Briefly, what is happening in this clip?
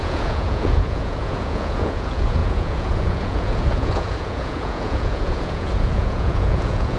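Wind buffeting the microphone over breaking waves and the drone of boat engines running through the inlet.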